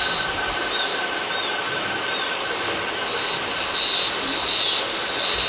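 Cicadas calling in a high, pulsed pattern that repeats about twice a second, over a steady hiss, fading out near the end.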